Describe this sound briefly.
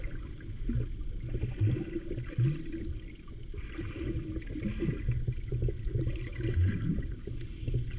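Muffled underwater water noise picked up by a camera held below the surface while a snorkeler swims: a steady low rumble with many small knocks and clicks throughout.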